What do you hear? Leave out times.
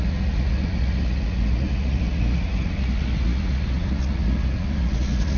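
A semi truck's diesel engine idling, a steady low rumble.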